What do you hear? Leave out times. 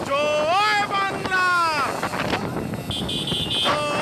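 Motorcycles running together with wind buffeting the microphone.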